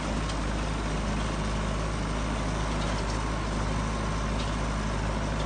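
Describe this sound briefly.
Tractor engine running steadily while it drives a Yodha super seeder working the field: a steady drone of engine and rotor.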